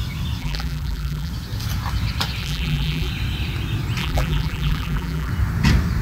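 Outdoor ambience: birds chirping faintly in the background over a steady low rumble, with a few sharp clicks.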